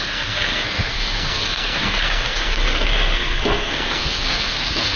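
Diced vegetables sizzling in oil in a frying pan, with dry instant noodles crackling as they are crumbled by hand into it; the noise swells about three to four seconds in.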